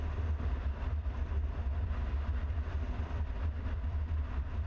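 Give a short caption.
A car driving along at a steady pace: a continuous, even rumble of road and wind noise, strongest at the very bottom, with no sudden sounds or changes.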